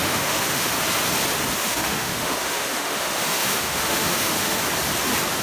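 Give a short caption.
River water pouring over a log and splashing into foaming white water: a steady, loud rush.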